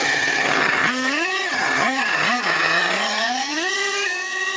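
HPI Savage X nitro RC monster truck's K5.9 engine at high, buzzy revs: the pitch swoops down and up several times on the throttle, then climbs steadily and holds high near the end.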